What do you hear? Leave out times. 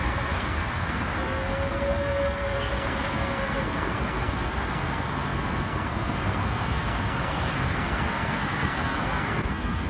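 Steady road-traffic noise with a low rumble.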